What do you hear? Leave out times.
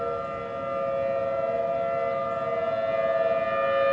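Several outdoor warning sirens sounding together at full speed in a test, chiefly a Federal Signal Model 5 and a Federal Signal Thunderbolt.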